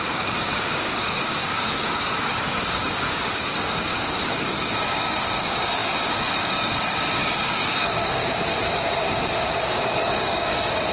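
An F-35B Lightning II's F135 turbofan engine idling on the ground: a steady jet rush with several high whining tones. A lower whine joins about two-thirds of the way through.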